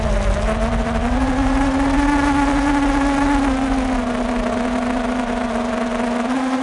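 FPV quadcopter's brushless motors and propellers buzzing steadily in flight, heard through the onboard camera; the pitch rises a little about one and a half seconds in and eases back down after about four.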